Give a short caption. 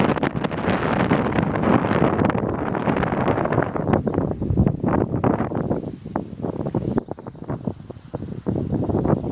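Wind gusting across the camera's microphone.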